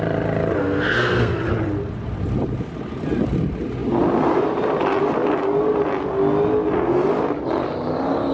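A high-powered drag car's engine revs and wavers at the start line, then holds a high, steady note through a burnout with the rear tyres spinning.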